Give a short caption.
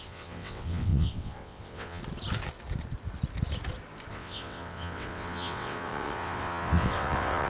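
Great tits at a wooden feeder: bursts of wing flutter and light knocks as birds land and take off close by, with scattered short high ticks.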